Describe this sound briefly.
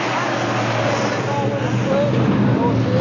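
A field of IMCA Modified dirt-track race cars with V8 engines running hard around the oval, a loud, steady engine noise that swells and eases as the pack comes past and moves away. A man's voice.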